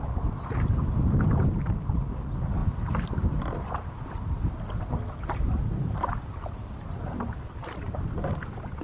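Kayak paddle strokes: short splashes and drips of water off the paddle blades every couple of seconds, over a low rumble of wind on the microphone.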